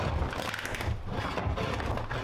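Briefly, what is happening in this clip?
Metal shovel scraping across a soiled floor and prying up a piece of rotted flooring, with steady irregular scraping and crunching of debris.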